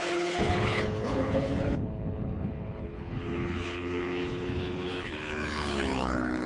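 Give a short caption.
A classic racing motorcycle engine catches as the bike is push-started, and its note climbs and is held at high revs.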